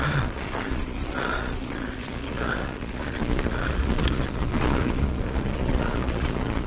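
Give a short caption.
Mountain bike ridden along a dirt trail: steady wind rumble on the microphone with tyre and trail noise.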